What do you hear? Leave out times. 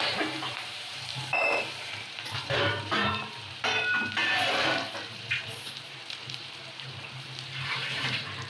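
A spatula scraping and stirring whole green chillies and spice masala around a metal kadhai, with the sizzle of the chillies frying in oil. The scraping strokes come irregularly.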